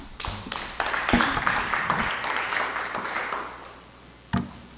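Applause from a small audience, building about half a second in and dying away after about three seconds. Two separate knocks follow near the end.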